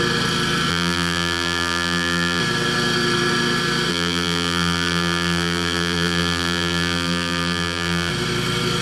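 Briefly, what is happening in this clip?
Scag zero-turn mower's engine running steadily at a constant speed, its hum holding one pitch with only slight wavering.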